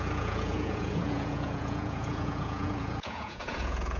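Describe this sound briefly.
Engine running steadily with a low hum.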